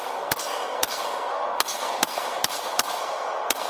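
Sig Sauer P320 M18 9mm pistol fired in a steady string, about nine shots roughly half a second apart, with hits clanging on steel targets.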